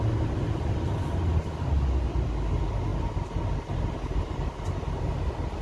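Inside the cab of a 2010 Ford F350 Super Duty with its 6.4 L Power Stroke V8 turbodiesel under way: a steady low rumble of engine and road noise.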